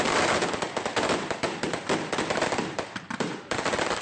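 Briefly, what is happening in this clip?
Fireworks barrage going off: a dense, rapid string of loud bangs and crackles.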